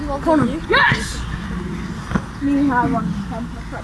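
Children's voices calling out across an outdoor pitch, with one short rising shout about a second in and quieter talk near the end.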